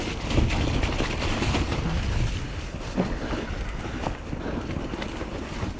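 Hardtail mountain bike descending a muddy forest trail at speed: wind buffeting the microphone over the hiss of tyres on dirt, with scattered knocks and rattles from the bike over bumps.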